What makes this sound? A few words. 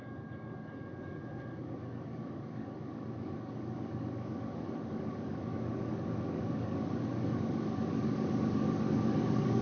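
freight train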